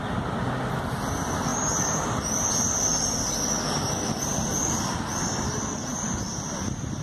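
Road traffic passing on a city street: a steady rumble of car noise. From about one and a half seconds in, a run of high, quick chirping notes sits over it until near the end.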